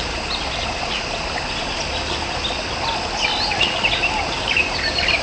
桃米巷, 埔里鎮 Puli Township - Bird calls
Bird calls, Frogs chirping
Zoom H2n MS+XY